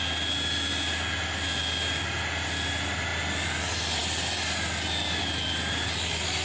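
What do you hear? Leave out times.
Electric rotary car polisher running on a car's painted bonnet: a steady motor whine that wavers slightly in pitch as the foam pad is worked across the paint.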